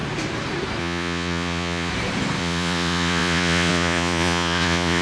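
Steady outdoor background noise with a faint low hum, growing louder about halfway through.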